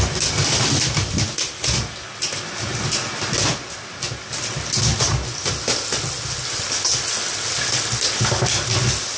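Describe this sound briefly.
Shower spray hissing steadily onto a blue-and-gold macaw and the bathtub, broken by irregular bursts of splashing and wet wing-flapping as the macaw spreads and shakes its wings under the water.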